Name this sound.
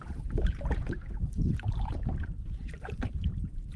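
boat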